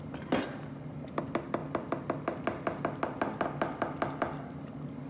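A plastic slotted spatula knocking once against a nonstick cooking pot, then tapping on it quickly and evenly, about five taps a second for some three seconds.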